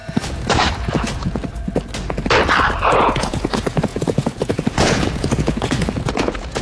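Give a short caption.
Hoofbeats of galloping horses, fast and continuous.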